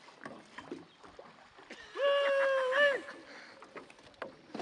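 A man's loud, drawn-out whoop, held on one pitch for about a second, a couple of seconds in, amid otherwise faint knocks and clicks.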